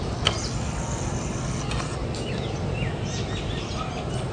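Cuckooshrike giving a few faint, short calls over a steady low background rumble, with one sharp click about half a second in.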